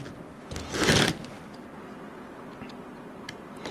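Hand hex driver turning a screw into a plastic RC truck suspension part: mostly quiet, with a brief scraping rustle about a second in and a few faint ticks.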